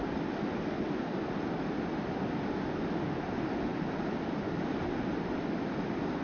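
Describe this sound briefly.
Steady rushing wind noise on the microphone with uneven low buffeting, as while riding a bike along.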